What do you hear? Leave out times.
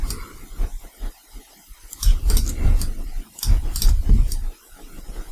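Computer mouse clicking at an irregular pace, a scatter of short sharp clicks over a low background hum.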